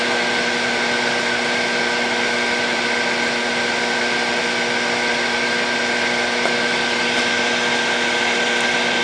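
Steady hiss of a multi-jet cooking-stove burner running on a mix of compressed air, HHO gas and hexane, all its jets lit with small blue flames. A steady hum with a few even tones runs underneath.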